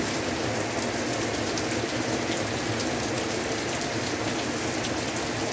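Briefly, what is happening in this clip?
Heavy rain pouring steadily, a dense hiss of drops hitting roofs and the ground.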